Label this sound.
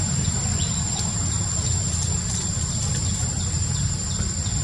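insects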